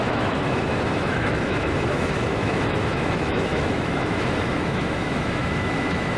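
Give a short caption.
New York City subway train running through the station, with a steady high whine and wheels clicking over rail joints.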